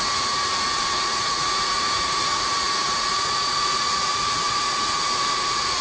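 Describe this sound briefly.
FPV quadcopter's electric motors and propellers whining at a steady high pitch in cruising flight, over a steady rushing noise.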